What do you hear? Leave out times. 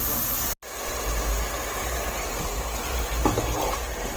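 Sliced onions sizzling in hot oil in a pan.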